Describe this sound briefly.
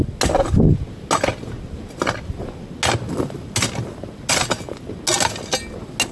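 A metal spade working stony soil: irregular sharp clicks and knocks of the blade and stones striking each other.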